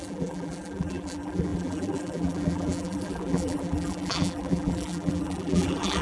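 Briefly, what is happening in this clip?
Marker pen writing on a whiteboard: faint, irregular strokes and taps as words are written.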